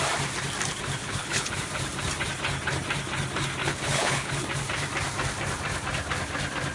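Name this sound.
factory machine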